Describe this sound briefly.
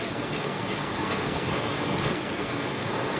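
Pork chops frying on a flat griddle top, a steady sizzle, with a metal flipper now and then clicking and scraping against the griddle and its wire cooling rack.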